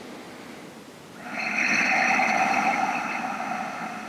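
A person's long, slow breath through a narrowed throat, the ujjayi breath with its whispering sound. It starts about one and a half seconds in and fades away near the end.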